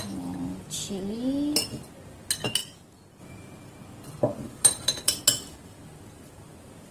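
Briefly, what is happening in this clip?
Garlic cloves and sliced chillies being dropped into an empty glass jar, with scattered sharp clinks and clicks against the glass.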